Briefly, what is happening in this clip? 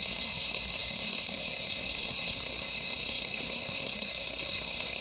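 Seagate ST9144A 2.5-inch hard drive (1992) running the hdmotion seek test.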